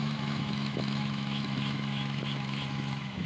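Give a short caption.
Tractor engine running at a steady pitch as it pulls a tillage implement across a ploughed field.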